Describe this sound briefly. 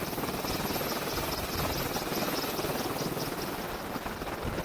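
AH-64D Apache helicopter running on the ground with its main rotor turning: a steady high turbine whine over rotor and engine noise.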